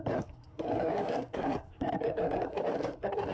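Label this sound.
spoon scraping frost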